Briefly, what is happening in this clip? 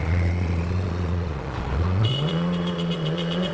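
Several supercar engines in city traffic one after another, with no words over them. It opens with a Lamborghini Veneno Roadster's V12 revving as it pulls away.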